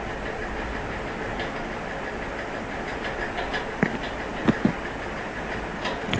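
Computer mouse clicking: a few sharp clicks starting about three and a half seconds in, some in quick pairs like double-clicks, over a steady low hiss of room and microphone noise.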